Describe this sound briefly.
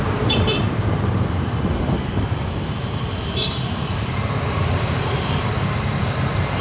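Traffic noise in slow, congested traffic of scooters and cars, over a steady low engine hum from the motorbikes close around. A few faint clicks sound early on.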